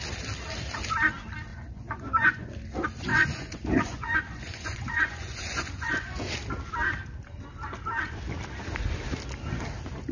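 Kunekune pigs grunting and squeaking in short repeated calls, about one or two a second, with a few deeper grunts among them.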